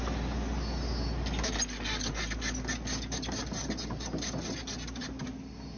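Heavy diesel machinery, most likely an excavator, running steadily with a low hum. About one and a half seconds in, a run of rapid metallic clattering and rattling starts and lasts about four seconds before the hum continues alone.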